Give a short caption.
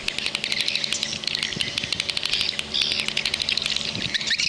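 Swiftlet calls: a dense, continuous chatter of rapid high chirps, with a faint low steady hum beneath. This is a swiftlet-house lure track, the kind played through speakers to draw swiftlets in to roost and nest.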